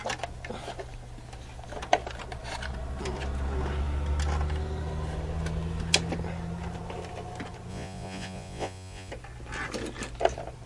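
Scattered light clicks and knocks of plastic and metal parts being handled as the Dell XPS 720's H2C liquid-cooling heatsink is worked back onto the CPU, over a steady low hum. A low rumble swells in the middle and fades again.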